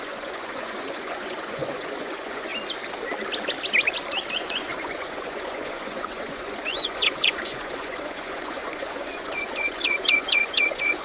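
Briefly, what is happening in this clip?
Running water, a steady rush like a stream, with songbirds chirping and calling over it in short chirps and trills.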